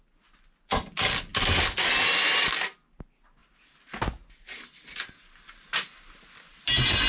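Steel parts of a clamped hammer form rattling and scraping as it is taken apart, in several separate bursts with a loud metallic scrape near the end.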